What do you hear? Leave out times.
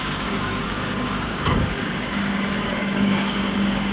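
Straw baling and shredding machinery running with a steady mechanical noise.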